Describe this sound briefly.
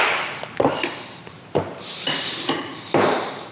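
A steel Woodruff key being driven into its keyseat in a shaft with a brass bar.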